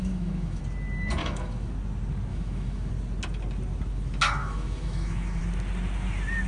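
2000 Isuzu NPR dump truck running with a steady low hum. There is a light knock about a second in and a sharp metallic clunk about four seconds in.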